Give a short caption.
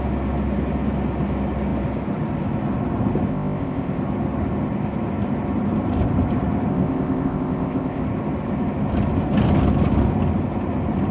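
Steady engine and tyre noise heard from inside a moving car's cabin. A few short thumps come through.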